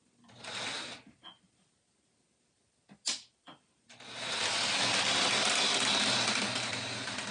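HO-scale Rivarossi diesel locomotive chassis, shell removed, running around the track under power: a steady mechanical whir and rattle with a low hum. It starts about three and a half seconds in, after a few light clicks.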